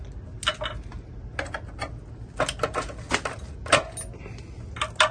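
Sharp metallic clicks and clinks, about ten of them, of cartridge fuses being pulled from the spring clips of a fused disconnect switch with a multitool's pliers and handled. They are being removed because one fuse blew and all are to be replaced.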